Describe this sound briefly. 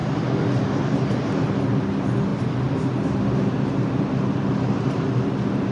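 New York City subway train running, a loud steady hum with a low drone over a rumbling noise.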